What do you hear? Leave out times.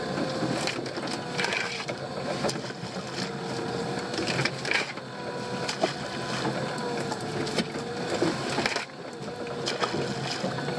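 A boat's motor runs steadily with a wavering whine. Over it come knocks and rattles as a netted pot is handled at the gunwale.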